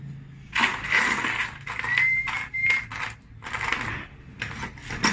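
Scraping and clinking as metal door-frame pieces are handled and fitted into the doorway, in short irregular bursts, with a brief high squeak about two seconds in.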